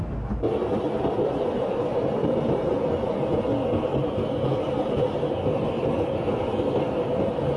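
Gas torch burning with a steady, rough rushing noise that cuts in about half a second in, its open flame heating a stone.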